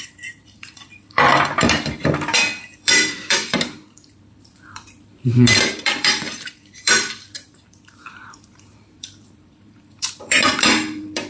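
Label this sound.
fork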